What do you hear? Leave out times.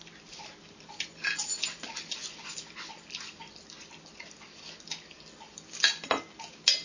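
Forks tapping and scraping on china plates, with chewing, as people eat at a table: scattered short clicks and clinks, a few louder ones, over a steady low hum.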